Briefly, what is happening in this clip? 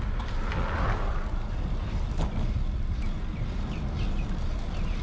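Bicycle riding along a beach boardwalk.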